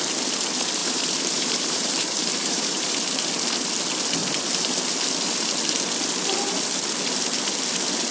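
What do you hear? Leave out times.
Water gushing out of a fish-transport tank's outlet and splashing onto a metal chute in a steady, unbroken rush, as the tank is emptied to release fish for stocking.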